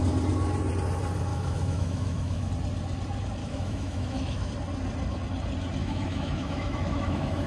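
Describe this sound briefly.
Norfolk Southern diesel freight locomotives passing at close range, their engines running with a steady low rumble.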